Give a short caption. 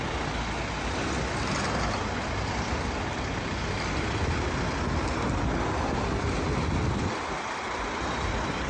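Fire engine's diesel engine idling with a low steady hum, amid street traffic noise.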